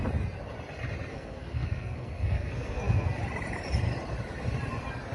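Intermodal freight cars of a CSX train rolling past on steel wheels: a steady rumble that swells about once a second. A faint high wheel squeal comes in twice.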